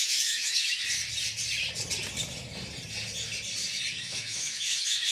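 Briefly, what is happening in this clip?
A flock of budgerigars chattering and chirping continuously, a dense, high-pitched warbling chatter of many birds at once.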